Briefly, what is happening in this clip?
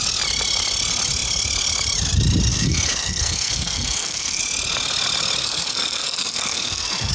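Small RC crawler's brushless motor and drivetrain whining steadily as it climbs wooden planks.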